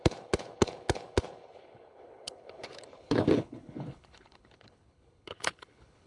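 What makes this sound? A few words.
rifle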